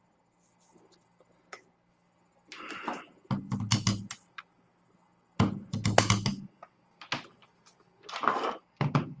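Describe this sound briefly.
Krups F203 blade coffee grinder knocked and tapped upside down against paper and a wooden table to empty out fine-ground coffee.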